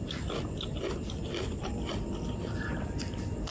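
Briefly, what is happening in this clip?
Close-miked chewing and biting of food, a person eating rice and curry by hand, with many short crisp crunches scattered through it.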